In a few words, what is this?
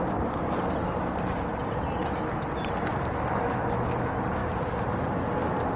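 horse tack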